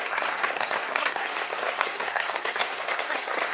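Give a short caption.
Concert audience applauding steadily.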